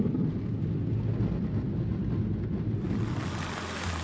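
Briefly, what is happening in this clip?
Daihatsu Copen's 660 cc turbo engine heard from inside the car.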